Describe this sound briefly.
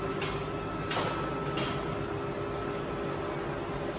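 A machine running steadily, a constant hum over a rumbling noise.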